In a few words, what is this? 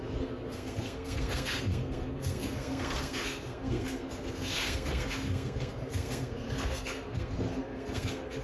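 footsteps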